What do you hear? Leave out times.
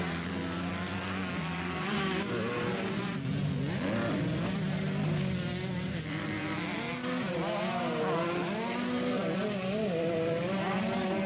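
Several motocross bike engines revving hard and backing off, their pitch rising and falling again and again as the bikes take a jump.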